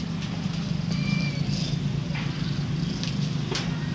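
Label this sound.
cat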